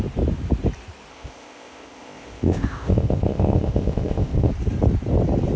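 Baby monkey sucking and gulping milk from a baby bottle, heard close up as rapid runs of short soft sounds: a brief run at the start, then a longer one from about two and a half seconds in.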